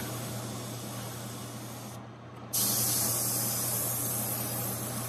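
Airbrush spraying paint: a steady hiss that stops for about half a second a little after two seconds in, then starts again as the trigger is pressed once more. Under it runs a steady low hum.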